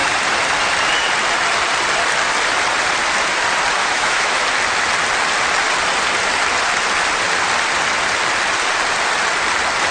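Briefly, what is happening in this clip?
A steady, unbroken rushing noise at an even level.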